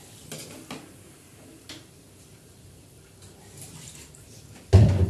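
A few light clicks of a metal fork stirring food in an aluminium wok, then one loud dull thump near the end.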